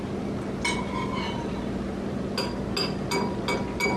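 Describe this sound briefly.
Metal spoons clinking against soup bowls during eating.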